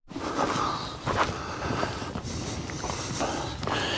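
Footsteps crunching on a stony dirt track, under a steady rushing noise that is loud at first and fades away over a few seconds.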